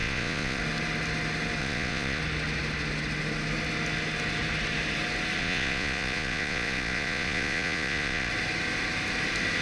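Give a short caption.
Arctic Cat snowmobile running as it rides along, engine note steady.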